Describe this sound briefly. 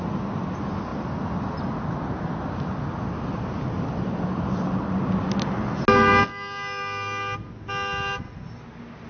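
Steady rushing of wind and riding noise from a bicycle crossing a parking lot.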